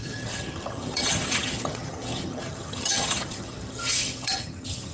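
A hand rubbing and pressing chopped bilimbi with spices in an enamel pot, a soft wet rustle broken by four sharp clinks against the pot, the loudest about three seconds in.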